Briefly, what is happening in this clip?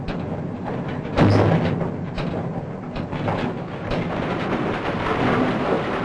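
Rumble and clatter of mine ore-handling machinery and broken rock.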